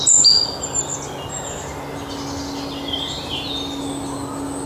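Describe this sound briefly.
Birds chirping and trilling.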